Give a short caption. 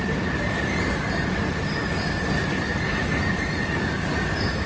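Jet airliner's engines idling as it starts to taxi: a steady high whine over a low rumble, muffled by the terminal glass.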